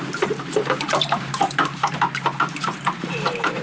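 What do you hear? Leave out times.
Old engine oil dripping from a just-removed motorcycle oil filter and its housing into a drain bowl of oil.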